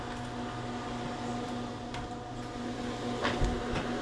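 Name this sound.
refrigeration hum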